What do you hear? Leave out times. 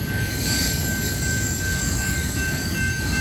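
Double-stack intermodal container train rolling past: a steady heavy rumble of wheels on rail, with a thin steady high-pitched tone over it and occasional brief clatters.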